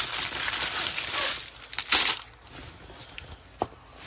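Plastic packaging crinkling and rustling as it is handled, with a louder crinkle about two seconds in.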